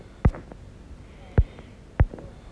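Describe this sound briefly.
Stylus tapping on a tablet's glass screen.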